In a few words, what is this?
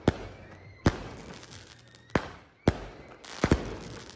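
fireworks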